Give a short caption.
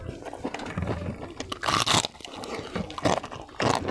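Close-up chewing of crispy fried pork skin (pork rinds): a fast, uneven series of sharp crunches.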